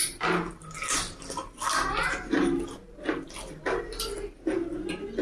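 Close-miked eating sounds: wet chewing and lip smacks as boiled egg soaked in curry is eaten by hand, in short irregular squishy bursts.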